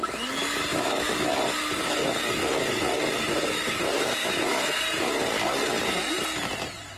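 Electric hand mixer running steadily with a motor whine, its beaters churning thick pound cake batter in a plastic bowl to mix in an egg. It switches off about a second before the end.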